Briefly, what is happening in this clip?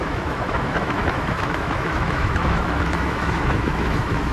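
Steady wind noise on the microphone of a moving motorcycle, with the motorcycle's engine running underneath.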